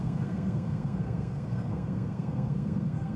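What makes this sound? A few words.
background rumble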